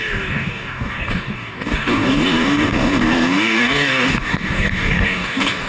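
Dirt bike engine being ridden hard: its pitch sags off throttle for about two seconds, then climbs and falls again and again as the throttle is worked, with a few sharp knocks.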